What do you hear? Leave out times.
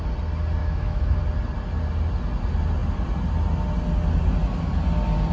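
LNER InterCity 225 electric train pulling out of the station.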